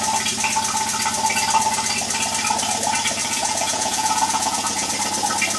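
Vacuum pump running steadily with a fast, even pulse, drawing the air out of the vacuum bag over a carbon fibre and epoxy lay-up.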